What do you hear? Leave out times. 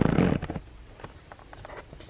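Fingers prying open a perforated cardboard advent-calendar door: scattered light taps and clicks on the card.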